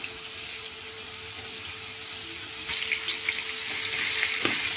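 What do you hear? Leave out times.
Flour-dredged chicken livers sizzling in oil in a non-stick frying pan.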